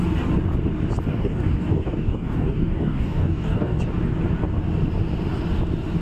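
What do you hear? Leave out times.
Loud, steady wind buffeting the microphone, heavy in the low end.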